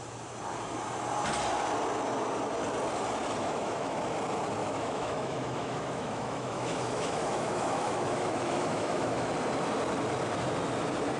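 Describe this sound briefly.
MTR M-Train electric multiple unit pulling into a station behind the platform screen doors.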